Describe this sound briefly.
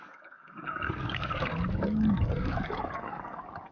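Scuba diver breathing underwater through a regulator.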